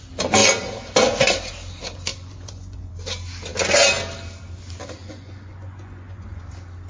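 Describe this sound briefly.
Thin rolled sheet-metal shells being handled on a concrete floor, clattering and rattling in three short clusters.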